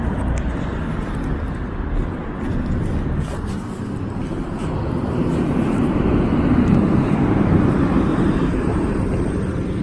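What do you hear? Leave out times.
City street traffic noise.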